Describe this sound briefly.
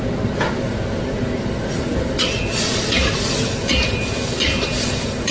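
Metal wok spatula scraping and clinking against a carbon-steel wok while stir-frying mushrooms.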